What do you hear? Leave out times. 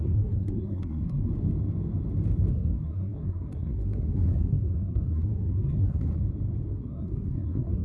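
Car driving on a paved road, heard from inside the cabin: a steady low rumble of engine and tyres.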